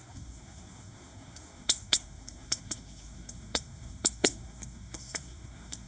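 Bare hands patting and shaping a ball of wet mud: a run of sharp, irregular pats, the loudest about two seconds in and again between three and a half and four and a half seconds in.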